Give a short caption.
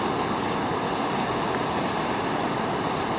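Boiling hot spring churning hard.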